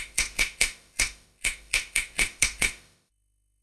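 Sampled finger snaps from EZdrummer 2's one-shot pad, triggered about a dozen times at an uneven pace and stopping about three seconds in.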